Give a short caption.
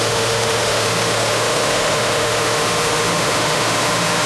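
Chevrolet square-body pickup truck's engine at high revs under full load while dragging a truck-pulling weight-transfer sled. It holds a nearly steady pitch and is very loud.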